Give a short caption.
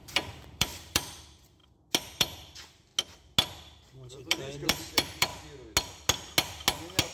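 Hammer striking a punch held against the front axle nut of a 2005 Scion xB, locking (staking) the nut after the new wheel bearing has been fitted.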